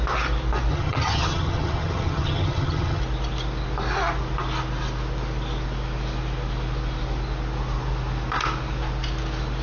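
A large kitchen knife scraping chopped spring onion across a cutting board and knocking against a glass bowl, and near the end a metal spoon clinking in the bowl as stirring begins: a handful of separate scrapes and clicks over a steady low hum.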